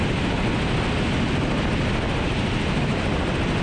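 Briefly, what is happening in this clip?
Steady helicopter cabin noise in flight: the engine and main rotor running evenly, with no change in pitch or level.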